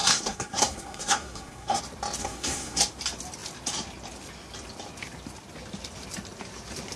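Puppy moving about on concrete paving slabs: irregular light clicks and scuffs, most of them in the first half, fewer and fainter later.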